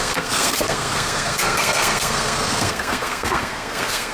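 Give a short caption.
Food-truck kitchen noise.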